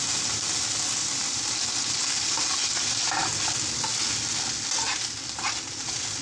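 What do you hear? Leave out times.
A spoon stirring in a steel pot of pasta, with irregular scrapes and knocks against the pot.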